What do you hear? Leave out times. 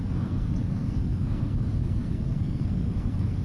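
Outdoor ambience.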